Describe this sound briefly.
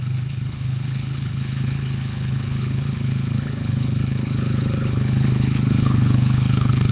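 Honda TRX300 ATV's single-cylinder four-stroke engine pulling away under throttle while towing a rider on a board sled.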